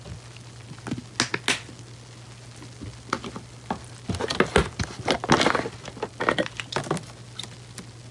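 Plastic soap bottles handled between squeezes: a few sharp clicks about one and a half seconds in, then a spell of crinkling and tapping of plastic from about four to seven seconds in.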